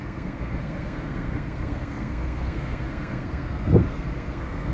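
Steady low rumble of distant road traffic, with one short low thump about four seconds in.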